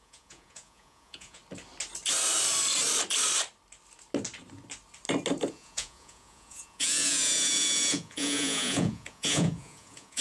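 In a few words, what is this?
cordless drill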